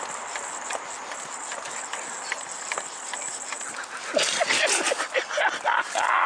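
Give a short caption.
A faint steady hiss with a few scattered clicks.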